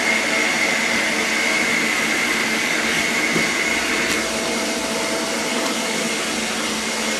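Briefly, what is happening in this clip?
ILIFE V5S robot vacuum running: a steady whir of its suction fan and brushes.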